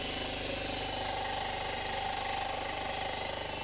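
Old cylinder-head surfacing machine running, its rotating cutter skimming the face of an aluminium five-cylinder Ford Focus ST cylinder head. A steady cutting whine comes in about half a second in and fades near the end, over the constant hum of the machine's motor.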